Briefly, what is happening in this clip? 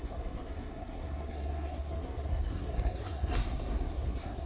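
Riding inside an Amtrak passenger car: a steady low rumble of the train rolling on the rails, with a constant hum and scattered light clicks and rattles.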